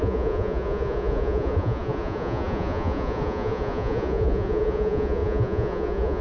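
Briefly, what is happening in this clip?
Jeep Renegade driving along.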